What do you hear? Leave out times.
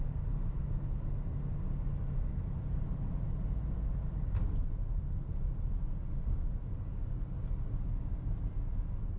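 Mercedes-Benz Atego truck's diesel engine running with road noise, heard from inside the cab while driving.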